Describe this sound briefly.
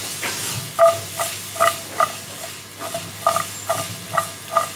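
Granite-coated wok being tossed over a portable gas stove.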